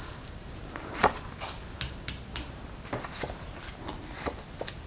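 Tarot cards being handled and dealt onto a cloth-covered table: a few faint, short taps and slides, the clearest about a second in.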